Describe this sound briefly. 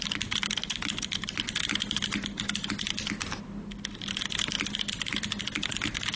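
Steady, fast typing on a TGR910ce mechanical keyboard with a brass plate, lubed and filmed Cherry Vintage Black linear switches and GMK keycaps: a dense run of key clacks.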